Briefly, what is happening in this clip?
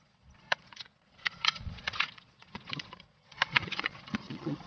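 Irregular light clicks and plastic rattles from hands working the screws and clips of a Kia Sportage's front grille.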